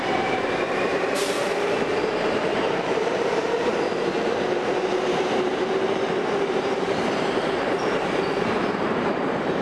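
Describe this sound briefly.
R143 subway train shutting its doors and pulling out of the station.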